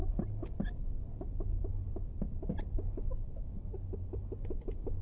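Domestic ducks making short, quiet quacking calls in quick runs, a few a second, thickest past the middle.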